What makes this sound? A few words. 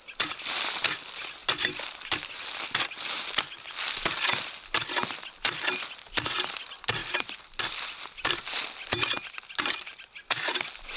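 digging tool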